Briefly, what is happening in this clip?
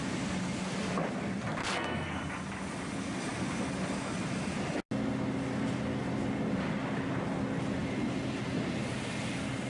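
Lumber mill machinery running loud and steady: chain conveyors and feed rollers moving boards.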